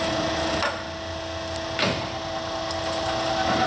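Warner & Swasey No. 3 turret lathe spindle running under power with a steady whine, its main motor in the high (10 hp) range. Two sharp clunks come about a second apart, near one and two seconds in, as the headstock controls are shifted and the spindle goes into reverse.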